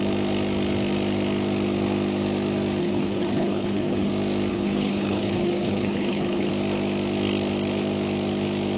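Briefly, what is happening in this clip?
A small motor or blower running with a steady, unchanging hum.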